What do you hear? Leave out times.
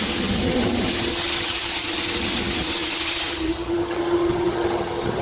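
Graco 9.5 HVLP turbine running with a steady whine.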